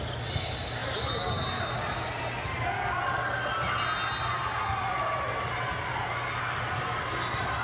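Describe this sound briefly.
Echoing din of a busy indoor volleyball tournament hall: many voices talking and calling over one another, with volleyballs being hit and bouncing on the courts. Several short high-pitched notes sound now and then, over a steady low hum.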